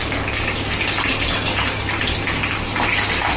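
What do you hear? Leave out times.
Breadcrumb-coated chicken frying in hot oil: a steady sizzle with frequent small crackles and pops, over a low steady hum.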